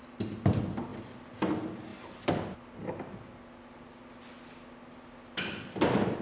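A string of knocks and rustles from boards and plastic vacuum-bag sheeting being handled around a canoe hull, in two bursts with a pause between, over a steady low hum.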